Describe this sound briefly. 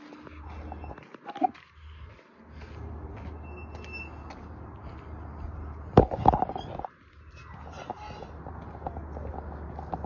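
Footsteps and phone handling noise as the phone is carried while walking over concrete and dirt, with scattered light clicks.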